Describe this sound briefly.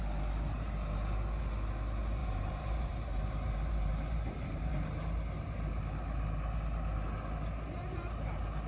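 Heavy diesel engines running with a steady low hum.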